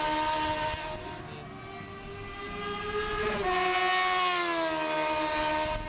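High-revving motorcycle engines passing at speed on a racetrack straight. One is already going by at the start, its note falling away and fading. A second rushes past about three and a half seconds in, its engine note sweeping down as it goes by.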